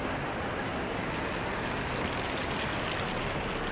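Steady rain falling in a city street: an even hiss with a low rumble underneath.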